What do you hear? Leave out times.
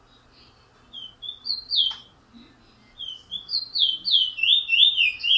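Songbird singing: a few short whistled notes.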